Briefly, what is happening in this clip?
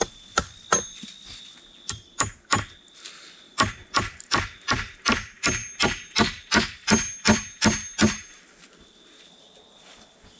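Hatchet blows chopping into green wooden poles on a stump.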